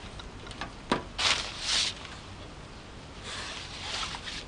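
Soft rustling of paper and a thin fabric scarf being handled on a table, in a few short bursts, with a light click about a second in.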